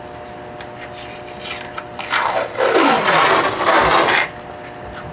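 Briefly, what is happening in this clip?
Scattered light clicks and knocks of hand work.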